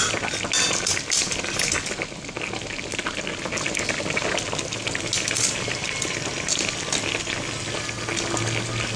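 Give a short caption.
Tongs clacking against a pan as they move pieces of tilapia around in a simmering sauce, with sharp irregular clicks over a steady low bubbling.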